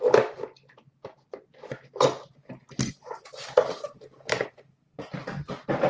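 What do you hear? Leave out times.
Handling noise as a box of trading cards is unpacked: plastic wrapping crinkling and rustling, mixed with small clicks and knocks of cardboard and a tin box. It comes in irregular bursts.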